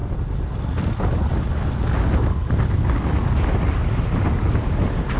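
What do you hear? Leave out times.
Wind rushing over the microphone of a camera on a road bike descending at speed: a loud, steady low rumble that swells and eases a little.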